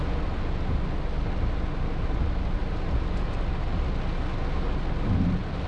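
Heavy rain drumming on a car's roof and windshield, heard from inside the car as a steady, dense hiss.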